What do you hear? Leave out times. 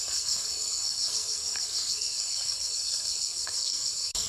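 Steady, high, finely pulsing chorus of insects throughout, with faint small chirps.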